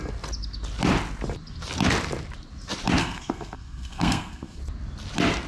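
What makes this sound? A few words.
baseball bat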